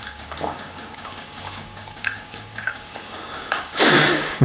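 A small child eating yogurt: faint clicks and scrapes of a spoon in a plastic yogurt cup, with eating sounds from the mouth. A short breathy sound comes about three and a half seconds in, followed by a couple of sharp clicks near the end.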